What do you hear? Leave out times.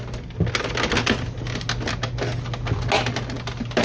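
Plastic housing covers of a Canon Pixma MG6820 printer being handled, fitted and snapped into place by hand: irregular clicks, knocks and rattles over a steady low hum.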